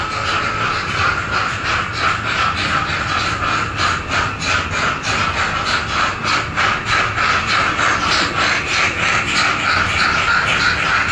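N-scale model train running on the layout: a steady high motor whine with rhythmic ticking at a few beats a second from the running train, growing louder toward the middle as it comes close.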